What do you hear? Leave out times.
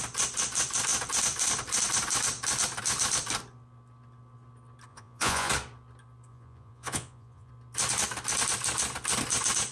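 1970s Smith Corona Coronet Automatic 12 electric typewriter typing.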